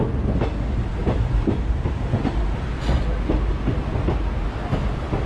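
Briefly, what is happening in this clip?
Passenger train coach running on the track, heard at its open doorway: a steady low rumble of the wheels with irregular clicks and knocks as they pass over the rails.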